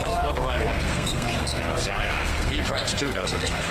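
NBA game broadcast playing at low volume: a commentator talking over steady arena crowd noise, with a basketball bouncing on the hardwood court.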